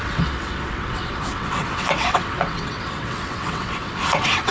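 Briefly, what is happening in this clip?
Kitchen knife slicing through a raw carrot and knocking on a wooden cutting board.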